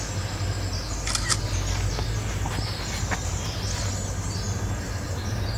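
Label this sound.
birds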